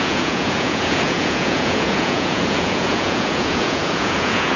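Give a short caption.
Ocean surf breaking and washing up the beach: a steady, loud rushing without breaks.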